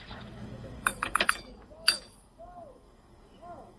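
A cluster of light clinks about a second in and one more a second later: a plate tapping against a small stainless-steel cup as spices are tipped into it. Faint short hooting calls are heard twice near the end.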